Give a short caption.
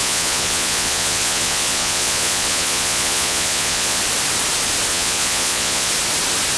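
Steady static hiss from the VHS tape's soundtrack, strongest in the high end, with no other sound audible over it.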